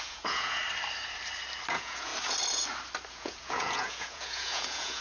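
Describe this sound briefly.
Irregular clinks and knocks of tools and metal parts being handled, a few sharp separate hits with rustling between them, the loudest a double knock late on.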